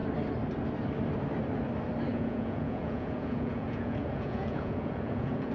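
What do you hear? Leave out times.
Cabin running noise of a JR West Series 115 electric train: a steady rumble of wheels on rail with a level hum, unchanged throughout.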